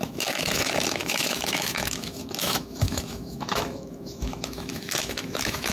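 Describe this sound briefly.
Plastic cello-pack wrappers of trading cards crinkling and tearing as packs are opened and handled, in irregular crackly bursts.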